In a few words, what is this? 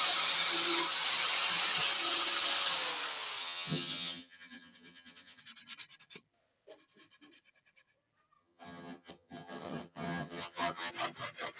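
angle grinder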